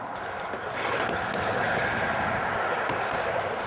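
Skateboard wheels rolling over pavement, a steady rumble with a few sharp clicks from the board along the way.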